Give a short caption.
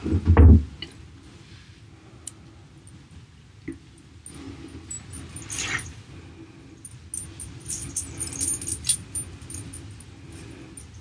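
Hands working hair into a French braid: soft rustling with small metallic clicks and jingles from a chain bracelet and ring.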